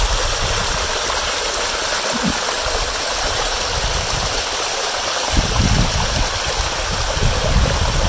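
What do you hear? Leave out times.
Walupt Creek, a small mountain creek, splashing and trickling down a series of little rocky cascades: a steady rushing of water.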